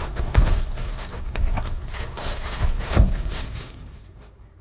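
Plastic shrink wrap crinkling and tearing as it is pulled off a sealed trading card hobby box: irregular crackling that dies away in the last second or so.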